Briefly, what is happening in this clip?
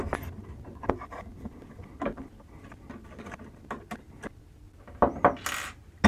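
Screwdriver backing out the small screws of a motherboard's metal M.2 heatsink: faint scratches and small clicks.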